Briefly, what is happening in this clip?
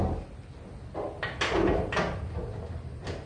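Scattered knocks and clunks of objects being handled, a dozen or so, some with a short rattle.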